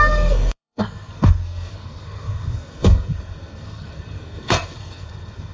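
A cat meowing once, a drawn-out meow. Then three sharp slaps about a second and a half apart, hands coming down onto a stack of hands on a couch cushion.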